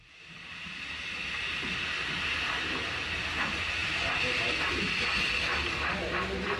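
Model BR 86 steam locomotive's sound module giving a steady steam hiss, then rhythmic chuffing that begins about halfway through and quickens to around four or five beats a second as the loco pulls its hopper wagons.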